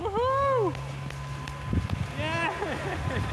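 A person's wordless voice calling out, one drawn-out rising-and-falling sound and then a shorter one, with four sharp clicks between them and a faint steady low hum.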